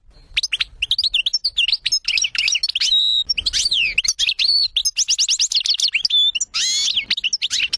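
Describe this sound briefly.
European goldfinch singing.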